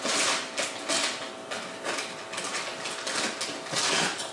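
Foil Doritos chip bag crinkling irregularly as a hand digs into it, with a louder burst about four seconds in.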